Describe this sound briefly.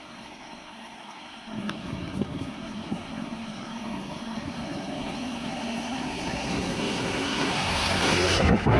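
Pickup truck engine running as the truck approaches and draws up close, getting steadily louder.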